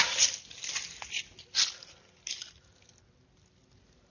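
Footsteps rustling and crunching through dry fallen leaves and twigs, a few separate steps in the first three seconds.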